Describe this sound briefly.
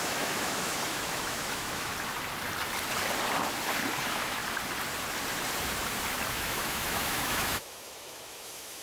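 Nature ambience in cut segments.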